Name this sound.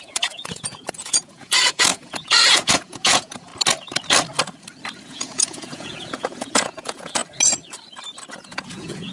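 hand tool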